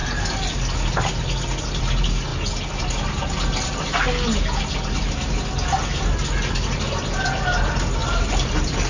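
Steady running-water hiss with small clicks and knocks as food is handled in a plastic basin of water.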